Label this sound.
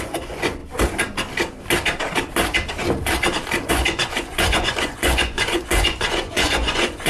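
hand plane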